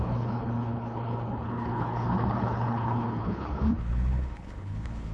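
Engine of a Toyota 4x4 off-roader bogged in deep mud, running at a steady note. About four seconds in, the sound cuts abruptly to a lower, steadier engine note.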